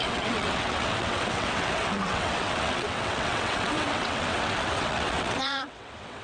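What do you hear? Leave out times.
Heavy rain falling, a loud steady hiss.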